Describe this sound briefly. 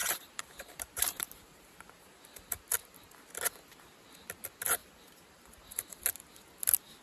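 A thin stick is shaved by drawing it against an ESEE CR 2.5 knife blade fixed upright in a stump.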